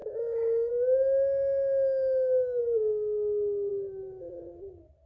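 A puter pelung ringneck dove giving one long drawn-out coo of about five seconds, the 'long voice' this strain is kept for. The pure tone rises slightly at first, then drops a step about three seconds in and slides lower before breaking off.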